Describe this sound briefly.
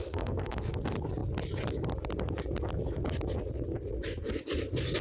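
Passenger train crossing a steel truss bridge, heard at an open window: a loud, steady rumble from the wheels on the bridge with many sharp clicks and rattles, and rushing air that swells and drops in quick bursts as the girders sweep past.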